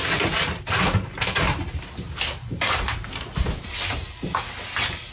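Leftover tile sheets and cardboard being picked up and set down on a kitchen countertop: a series of light knocks and handling noises, the sharpest about half a second in.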